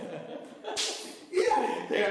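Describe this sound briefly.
Men's voices calling out without clear words.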